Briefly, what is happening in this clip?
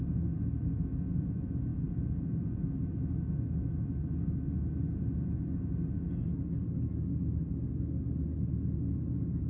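Cabin noise inside a Boeing 737-800 climbing after takeoff: a loud, steady rumble of its CFM56-7B engines and the airflow.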